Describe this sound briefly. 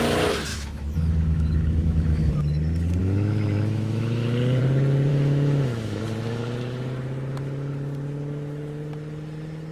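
Mercedes-Benz C63 AMG (W204) 6.2-litre V8 revving hard during burnouts.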